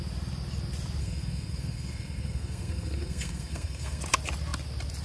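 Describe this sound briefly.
Forest ambience.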